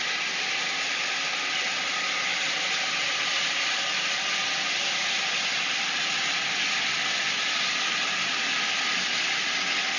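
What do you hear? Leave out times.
SX-12 rotary tile-and-grout cleaning tool spraying hot water and sucking it back up through its vacuum hose as it moves over ceramic tile: a steady loud hiss of spray and suction with a faint machine hum beneath.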